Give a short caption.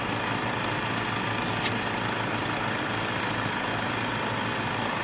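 Steady running of idling 4x4 engines with an even hiss, as air is let out of the tyres to soften them for driving on sand. Two short clicks.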